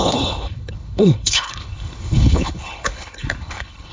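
Metal hand tools clinking and clanging as sockets are picked out of a socket set. There is one bright ringing clang about one and a half seconds in, followed by a few lighter clicks.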